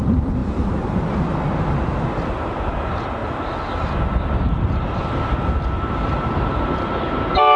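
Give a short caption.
NR-class diesel locomotive running with its train.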